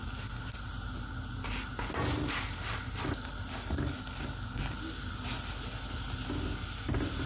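Burger buns warming on a hot, lightly oiled flat tawa, sizzling faintly and steadily, with a few knocks as they are set down and turned; a sharp knock about one and a half seconds in is the loudest, another comes near the end.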